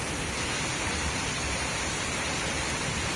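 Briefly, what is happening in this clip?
Muddy floodwater rushing in a steady, loud noisy wash.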